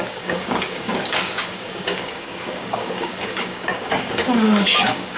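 Wooden spoon stirring melting wax in a metal saucepan, with faint, irregular light taps and clicks of the spoon against the pan. A short spoken "așa" comes near the end.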